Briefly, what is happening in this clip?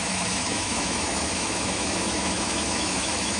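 A steady low motor hum, like an engine or pump running.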